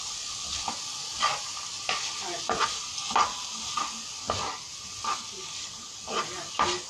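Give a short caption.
Wooden spoon stirring and scraping diced coconut in a non-stick frying pan.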